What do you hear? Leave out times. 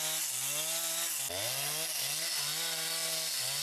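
Small two-stroke chainsaw cutting wood, its engine speed dipping and recovering over and over as the chain bites.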